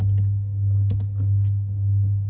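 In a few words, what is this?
keyboard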